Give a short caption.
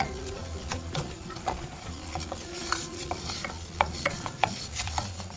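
Jaggery and water being stirred in a stainless steel saucepan as the jaggery melts, the spoon scraping and clicking irregularly against the sides and bottom of the pan.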